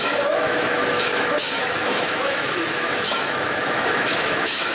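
Toffee candy production line running: steady machine noise, with a short burst of hiss about every one and a half seconds as the machine cycles.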